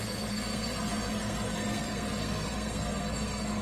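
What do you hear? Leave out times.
A BNSF GP38-2 diesel locomotive's two-stroke V16 EMD engine running steadily as the locomotive creeps along the track.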